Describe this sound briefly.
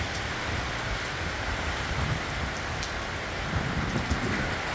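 Summer thunderstorm: heavy rain falling steadily.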